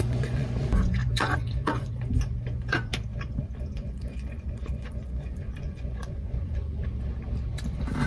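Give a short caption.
Close-up chewing and wet mouth sounds of someone eating rice and vinegar-stewed tilapia, with a few sharp clicks.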